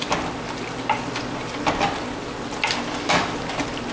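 Stirring chunky stewed tomatoes and vegetables in a large stainless steel pot, with a spoon clicking and tapping against the pot about half a dozen times at uneven intervals over a steady low background.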